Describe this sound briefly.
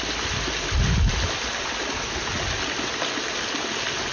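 Small woodland waterfall splashing steadily as thin strands of water fall over a rock ledge into a shallow creek.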